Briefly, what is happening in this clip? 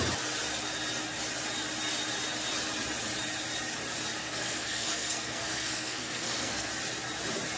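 Portable carpet extractor running steadily, its vacuum motor sucking through a stainless-steel floor wand that is pushed and pulled across the carpet in repeated strokes.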